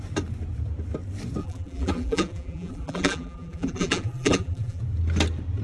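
Irregular metal clicks and knocks as an unbolted Audi TT 2.0 TFSI alternator is worked loose by hand and shifts against its mounting bracket, over a low steady hum.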